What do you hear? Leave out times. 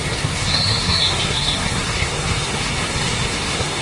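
Birds calling: scattered short chirps and a brief arching whistle, over a steady low rumble.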